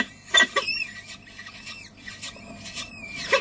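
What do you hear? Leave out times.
Peregrine falcon chicks begging while being fed, a stream of thin, high-pitched squeaky calls in bouts.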